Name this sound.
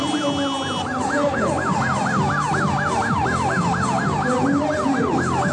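siren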